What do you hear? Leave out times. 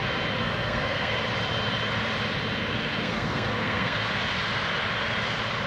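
Boeing 777's GE90 turbofan engines running at taxi power.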